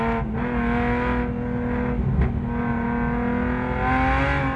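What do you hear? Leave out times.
Car engine heard from inside the cabin while driving on a track.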